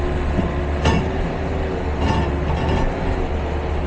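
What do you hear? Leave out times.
Bobcat 773 Turbo skid steer's turbo diesel engine running as the machine drives and turns, its pitch steady with swells in loudness.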